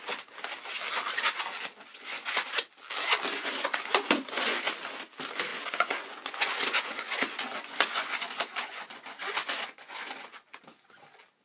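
Inflated latex balloons rubbing against each other as they are twisted together by hand, a dense crackling that dies away about nine and a half seconds in.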